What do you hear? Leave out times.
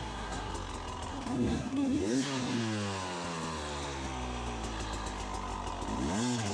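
Husqvarna 300 TE's two-stroke single-cylinder engine running.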